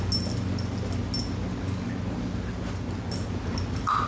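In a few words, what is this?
dog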